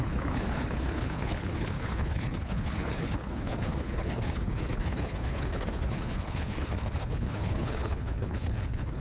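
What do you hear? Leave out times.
Rental go-kart engine running hard at race speed, heard from the driver's seat, mixed with heavy wind buffeting on the microphone. The sound is steady and loud throughout.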